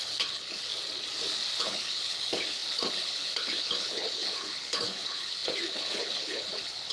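Chopped tomatoes and onions sizzling in hot oil in a metal pot, with a steady hiss, while a metal spoon stirs them, scraping and clicking irregularly against the pot.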